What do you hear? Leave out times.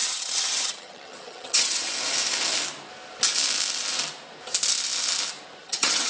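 Arc welder tack-welding quarter-inch steel plate.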